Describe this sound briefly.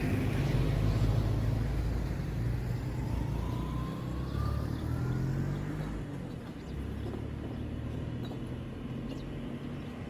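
Road traffic: motorbike engines and vehicles passing by.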